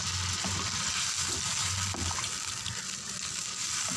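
Arvi (taro root) and potatoes sizzling in oil and masala in a pan, with water newly added for the gravy. A steady hiss with a few light clicks.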